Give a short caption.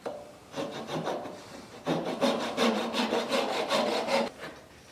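Small brass-backed hand saw cutting through oak, sawing the turned barrel off its waste block. A few single strokes come first.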